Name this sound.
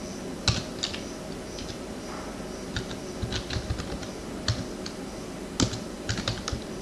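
computer keyboard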